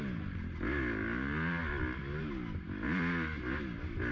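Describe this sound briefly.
Dirt bike engine revving up and down over and over with throttle and gear changes during an off-road race, with some clattering from the bike.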